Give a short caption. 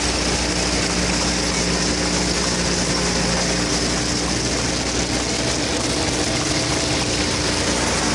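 Tractor-driven groundnut (peanut) combine thresher running under load, its drum and blower turning over with the tractor engine while it threshes pods. A loud, steady mechanical drone that does not let up.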